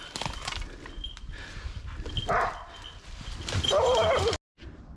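Hunting dogs barking and baying in thick brush: single loud barks, then a long wavering bay about four seconds in, typical of hounds holding a wild boar at bay. The sound cuts off abruptly just after.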